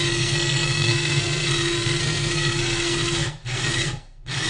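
Power drill running steadily while drilling out a screw in a laptop's frame, used in place of a proper screwdriver bit. The drill stops about three and a half seconds in, then runs in two short bursts.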